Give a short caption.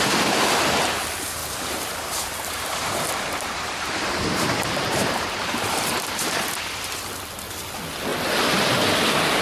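Small sea waves breaking and washing on the beach.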